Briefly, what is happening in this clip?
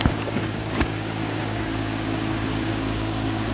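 Battery-powered flex-track toy train running on plastic flexible track, its small electric motor giving a steady hum and whir.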